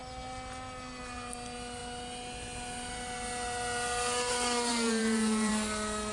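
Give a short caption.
The .46-size engine of a Fellowship radio-controlled model airplane in flight.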